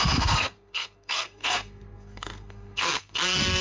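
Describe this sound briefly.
Milwaukee 2701 18V brushless cordless drill-driver run free in bursts on its trigger.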